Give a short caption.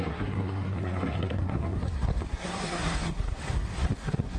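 Quadcopter drone's motors and propellers whirring, heard through its onboard camera, with wind on the microphone.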